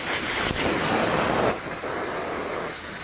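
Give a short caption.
An oxyhydrogen (HHO) gas torch flame hissing steadily as it cuts through lead.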